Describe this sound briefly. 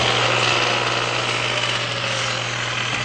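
A 12-volt egg-beater-style electric impact wrench running with no load, a steady whirring buzz.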